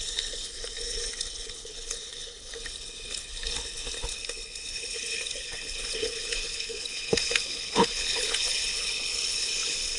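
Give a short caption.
Underwater sound heard through an action camera's waterproof housing.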